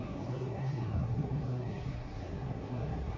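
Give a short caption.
TTC T1 subway car running through a tunnel, heard from inside the car, with a steady rumble of wheels on track.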